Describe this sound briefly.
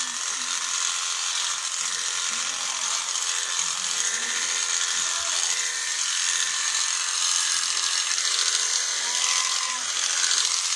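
Electric sheep-shearing clippers running steadily as they cut through a sheep's fleece, with a constant buzzing hum that swells and dips slightly as the strokes go.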